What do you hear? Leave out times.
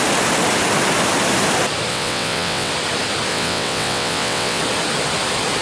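Loud, steady rush of a fast mountain stream pouring over rocks and small cascades.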